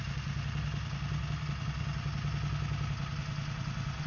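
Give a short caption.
Dynotec-tuned Moto Guzzi Le Mans racing motorcycle's air-cooled V-twin running steadily at idle, loud and even.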